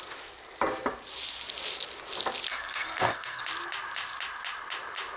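Westinghouse gas cooktop's spark igniter ticking rapidly, about four clicks a second, while the burner knob is held turned to light the burner under a pot. There is a clunk about a second in as the pot is set down on the grate.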